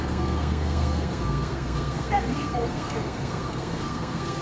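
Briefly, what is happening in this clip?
Articulated diesel transit bus (Neoplan AN459) heard from inside while under way.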